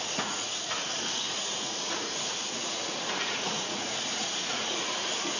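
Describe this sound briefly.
Several mini RC race cars lapping a foam-tile track: a steady high whine and hiss from their small electric motors, gears and tyres.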